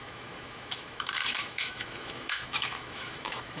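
A handheld 1 3/8-inch circle craft punch clicking as it is pressed through cardstock and released. A run of sharp clicks and snaps with paper handling, the sharpest about two and a half seconds in.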